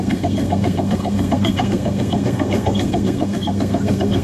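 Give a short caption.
Several live-steam model engines (Stuart beam and half beam engines and a school engine driving a small dynamo) running together: a steady, rapid clatter of exhaust beats and valve gear over a steady low hum, with a little steam hiss.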